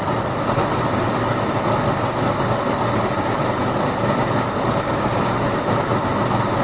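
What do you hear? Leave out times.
Steady mechanical hum and hiss, unchanging throughout, with no distinct events.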